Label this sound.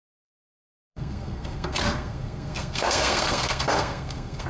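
hallway noise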